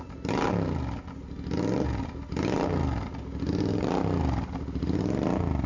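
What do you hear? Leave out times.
Royal Enfield Interceptor 650's parallel-twin engine running through a pair of aftermarket fish-tail exhausts.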